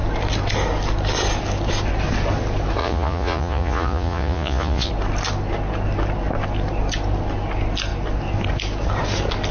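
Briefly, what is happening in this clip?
Close-miked eating: a person biting into and chewing a soft, sauce-coated sausage.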